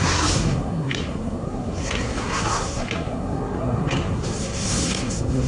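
Composed bookshop room ambience: a clock ticking about once a second over a low, steady hum of distant street traffic, with soft rustling and handling sounds of someone pottering about.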